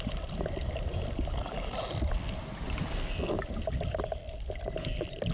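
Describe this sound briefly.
Underwater sound of dolphins: a dense patter of clicks and a few short whistles over a steady hum and low rumble.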